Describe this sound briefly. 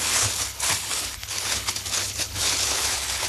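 Thin clear plastic bag crinkling and rustling as a plush toy is pushed into it and handled.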